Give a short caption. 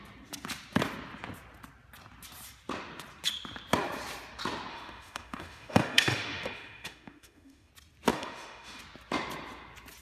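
Tennis balls being struck by racquets and bouncing on an indoor hard court.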